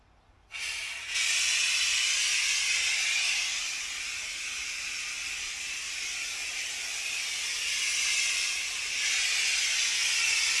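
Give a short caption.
Pressure washer's high-pressure water spray hissing steadily on paving.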